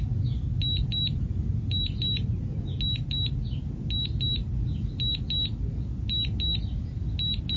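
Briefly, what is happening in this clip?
A drone remote controller's return-to-home warning: short high beeps in pairs, repeating steadily as the critically low-battery DJI Air 2S flies itself home. A low rumble of wind and handling noise runs underneath.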